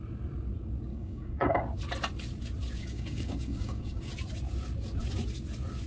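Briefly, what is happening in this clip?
Hands slapping and rubbing aftershave splash onto a freshly shaved scalp.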